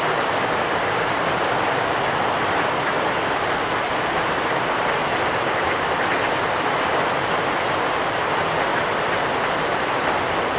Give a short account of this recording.
On the bridge over the river Neglinka. You can hear the water rushing and the ducks quacking. Day. Warm winter.